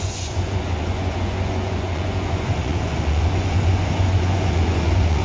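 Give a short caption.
HID-class diesel-electric locomotive pulling a passenger train slowly into a station.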